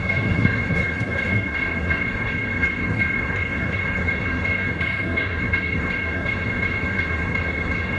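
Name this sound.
crossing bell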